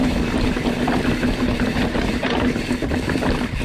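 Mountain bike rattling and knocking over rocky ground, with scattered sharp knocks and a steady buzzing hum throughout.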